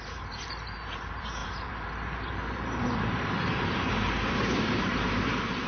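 Rushing noise of a passing vehicle, swelling to its loudest about four to five seconds in and then fading.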